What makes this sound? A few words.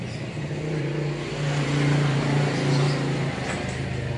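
motor vehicle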